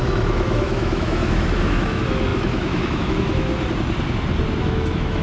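Steady road traffic noise: motor vehicles running along a street.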